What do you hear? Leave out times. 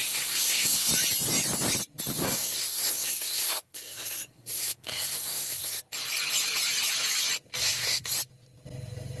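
Bench grinder's abrasive wheel grinding a rusty steel blade: a loud, continuous rasping hiss of steel on the wheel, broken several times by sudden short gaps.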